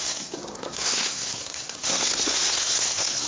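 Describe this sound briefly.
Footsteps crunching through dry leaf litter at a walking pace.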